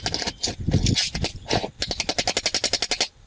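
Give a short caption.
Scattered sharp metal clicks and knocks.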